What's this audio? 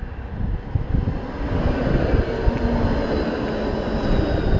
Sound effects > Vehicles
A Tram passes by
A tram passing by. The sound was recorded at Hervanta (Tampere, Finland). The sound was recorded using Google pixel 6a microphone. No extra gear was used and no editing was performed. The sound was recorded for further classification model development, with a goal to classify vehichles by sound.
Passing, Tram-stop